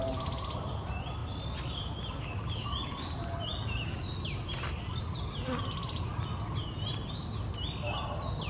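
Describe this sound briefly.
Outdoor ambience of small birds chirping again and again over a steady low background rumble.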